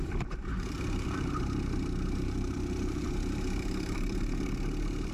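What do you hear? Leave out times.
Briggs & Stratton LO206 single-cylinder four-stroke kart engine running at racing speed, its note dipping and picking back up through the corners.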